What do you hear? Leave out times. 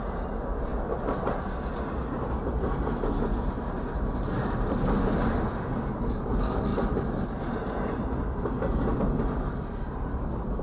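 Freight train of double-stack intermodal container cars rolling past close by: a steady heavy rumble with wheels clicking over the rails throughout.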